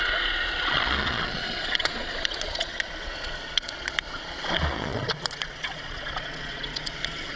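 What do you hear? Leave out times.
Underwater sound through a GoPro's housing.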